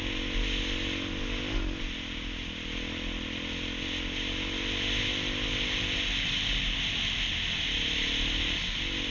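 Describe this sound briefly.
Dirt bike engine running at speed, its note rising and falling with the throttle and dipping briefly several times as the rider eases off or shifts, over a steady rush of wind and road noise.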